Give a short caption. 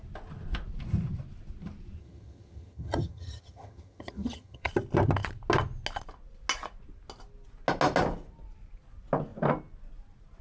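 A run of separate kitchen handling sounds.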